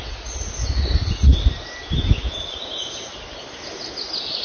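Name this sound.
bird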